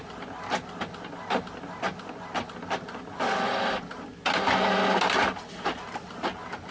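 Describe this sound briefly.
Epson EcoTank ET-2760 inkjet printer running a long double-sided print job.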